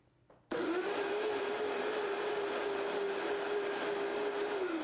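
Countertop blender grinding soaked rolled oats in water: switched on suddenly under a second in, the motor runs at a steady high speed, then is switched off near the end and its pitch falls as it winds down.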